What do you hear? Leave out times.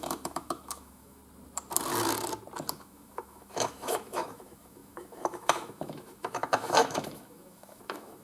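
A wooden children's busy board being worked by hand: wooden discs slid along the slotted maze tracks in its panel, giving irregular scrapes, clicks and knocks.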